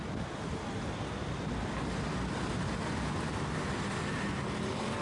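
Road traffic beside the promenade: a car passing, its noise swelling over the second half, over a steady outdoor rumble.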